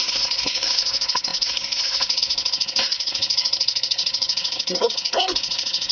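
Pop-up lawn sprinkler spraying: a steady, loud hiss of water with a fast, even pulsing rattle.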